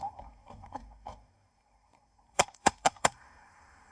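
Four quick shots from an M4 airsoft rifle running a PolarStar Jack HPA (compressed-air) engine, sharp cracks about a quarter second apart. They are preceded by a second or so of soft clicks and rustling from handling the gear.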